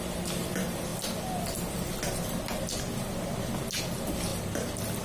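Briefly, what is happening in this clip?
Eating by hand: scattered wet clicks and smacks of a mouth chewing rice and fish curry, with fingers squishing rice on a steel plate.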